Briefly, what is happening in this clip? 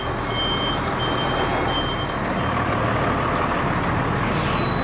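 Heavy container truck's diesel engine running amid yard noise.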